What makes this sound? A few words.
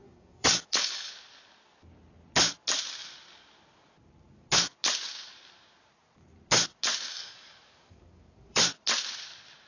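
air rifle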